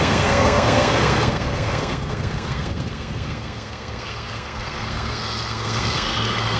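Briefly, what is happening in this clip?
Duewag tram running on its track, with road traffic alongside.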